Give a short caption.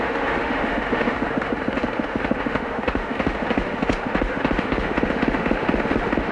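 Old open touring cars driving in a line, their engines chugging and rattling.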